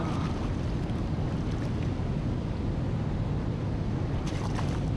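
Wind buffeting the microphone over the steady rush of churning river current along the side of a small boat, with a couple of brief splashy sounds on top.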